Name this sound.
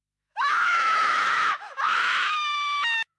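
scream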